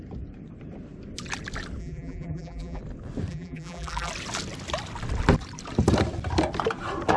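Water sloshing and splashing against the side of a plastic fishing kayak as an arm reaches down into the sea, with several sharp knocks of gear being handled against the hull. The splashing grows louder about three and a half seconds in.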